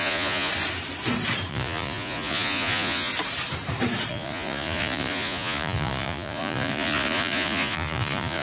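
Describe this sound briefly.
Chain link fence weaving machines running.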